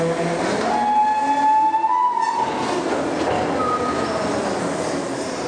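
MacDonald Johnston side-loader garbage truck's compaction gear heard from inside the steel body: a steady engine and hydraulic hum, then a high metallic squeal that rises slightly from about half a second in, then a loose rushing clatter as green waste tumbles into the hopper.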